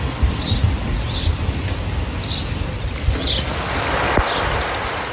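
Steady rain falling on grass and gravel, with a small bird chirping repeatedly in short high notes about twice a second. A single sharp click a little over four seconds in.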